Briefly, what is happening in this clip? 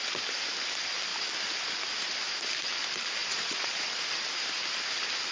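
Steady rain falling, an even hiss with many scattered sharp drop taps, a few of them louder. A faint steady high-pitched hum runs underneath.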